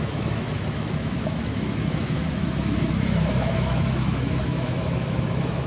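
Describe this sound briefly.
Steady low rumble with an even hiss of outdoor background noise, with no distinct events.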